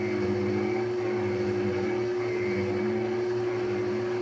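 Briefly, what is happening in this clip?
Belt-driven horizontal cutting frame on a rose engine lathe, its small cutter spinning and cutting into soft wood. The motor gives a steady hum, and the cutting noise rises and falls at a regular beat as the work turns past the cutter.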